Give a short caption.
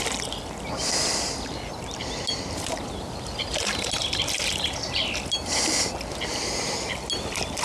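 Hooked bream splashing faintly at the water's surface as it is played in close, in several short splashes.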